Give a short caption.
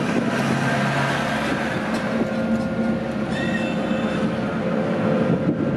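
Inside the cabin of a small three-wheeled tuk-tuk taxi moving through city traffic: its motor runs steadily under road noise.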